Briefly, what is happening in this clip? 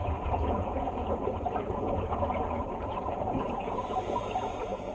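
Underwater sound in a swimming pool.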